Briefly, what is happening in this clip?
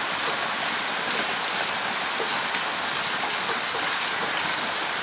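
Heavy rain falling steadily as a constant hiss, with runoff streaming off a roof edge.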